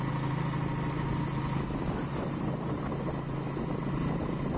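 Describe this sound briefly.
Engine of a small open-sided passenger vehicle running steadily under way, heard from aboard with road and wind noise.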